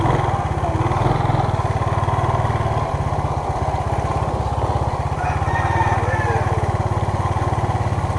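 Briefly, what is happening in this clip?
Small motorcycle engine running steadily while being ridden at low speed over a rough dirt road.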